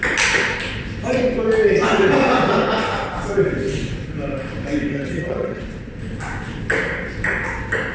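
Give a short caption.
Table tennis rally.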